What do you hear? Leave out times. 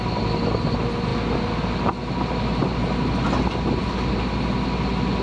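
Scania OmniCity single-deck bus under way, heard from inside the saloon: its diesel engine running with the whine of the ZF automatic gearbox, several steady pitched notes that shift as it drives.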